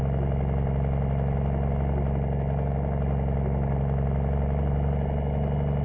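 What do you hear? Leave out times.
Pulling truck's engine running loud right beside its twin hood-mounted exhaust stacks, first at a steady low speed.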